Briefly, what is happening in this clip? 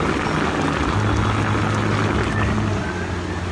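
Fish broth of vinegar and water at a rolling boil in a metal pan.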